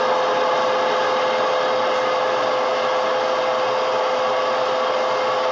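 Klarstein glass-bowl air fryer running mid-cook: its convection fan gives a steady whir with a constant hum over it.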